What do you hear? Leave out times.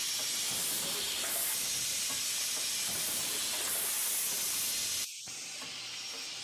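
Rotary pouch packing machine running as it fills and seals kimchi bags: a steady, loud mechanical clatter with continuous air hiss from its pneumatic cylinders.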